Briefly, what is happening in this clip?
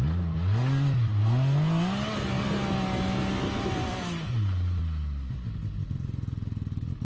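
Arctic Cat Wildcat XX side-by-side's three-cylinder engine revving under load as it climbs a steep dirt bank.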